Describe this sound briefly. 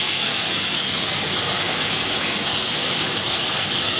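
Boeing 757-200 jet engines: a steady jet hiss at taxi power.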